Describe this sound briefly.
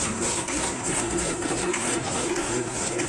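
Belt-driven forage chopper (picadeira) running, its overhead shafting and flat belts clattering while the knives chop green fodder.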